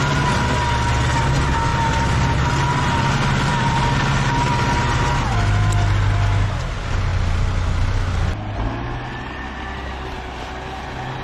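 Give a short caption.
New Holland tractor's diesel engine running in deep mud, with a steady whine over the engine note.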